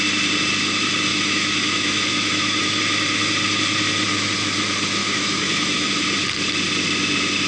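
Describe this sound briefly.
Vehicle engine running steadily at cruising speed, heard from on board.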